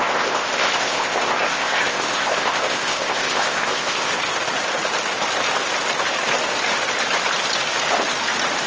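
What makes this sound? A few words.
hail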